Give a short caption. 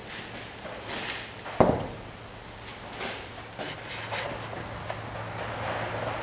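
Steady rain on the roof.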